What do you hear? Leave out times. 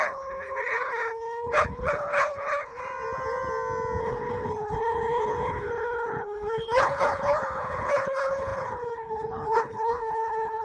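Two huskies howling together in long, drawn-out howls that overlap and slide slowly in pitch.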